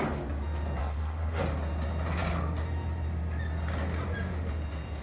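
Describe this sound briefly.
2016 Autocar front-loader garbage truck with an Amrep body, its engine held at raised revs with a thin steady whine.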